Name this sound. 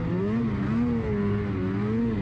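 snowmobile engine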